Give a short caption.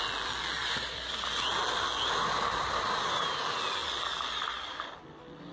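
Hand-held electric drill running with a small twist bit boring through a thin plastic miniature truck body, a steady high whine with the rasp of the bit cutting plastic.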